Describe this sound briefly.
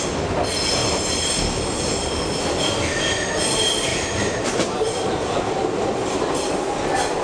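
New York City subway shuttle train running out of the station, heard from inside the car: a steady rumble of wheels on track.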